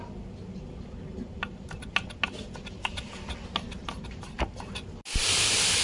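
Knife chopping jackfruit bulbs on a wooden board: irregular sharp taps of the blade against the wood. About four and a half seconds in it cuts abruptly to a louder steady hiss as the chopped pieces go into the pan.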